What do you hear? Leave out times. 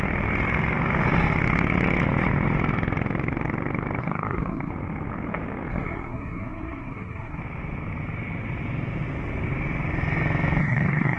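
Vintage and classic motorcycles riding past one after another, engines revving as each pulls away. The sound swells each time a bike goes by close.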